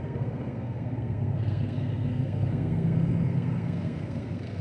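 Steady low rumble of city background noise, swelling slightly about two to four seconds in.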